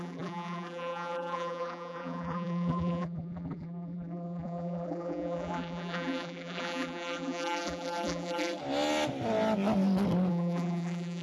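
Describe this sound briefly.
Rally car engines at full throttle, the engine note climbing and falling with each gear change and lift.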